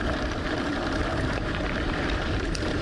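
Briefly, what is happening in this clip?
Mountain bike rolling over a gravel forest road: a steady rumble of knobby tyres on loose stones, mixed with wind buffeting the handlebar camera's microphone.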